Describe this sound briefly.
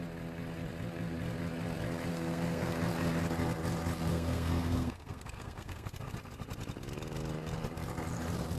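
Briggs & Stratton single-cylinder engine of a walk-behind rotary mower running steadily under load while cutting grass.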